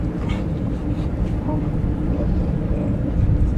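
Two English Cocker Spaniels play-fighting, making short dog sounds in several brief bursts, the strongest right at the start and again about half a second later, over a steady low background rumble.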